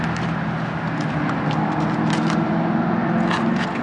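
A car engine idling steadily, with a sharp click near the end.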